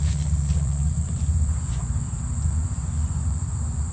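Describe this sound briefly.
A steady high-pitched insect drone over a low rumble of wind on the microphone, with a few faint clicks and taps as sapling poles are handled and lashed together.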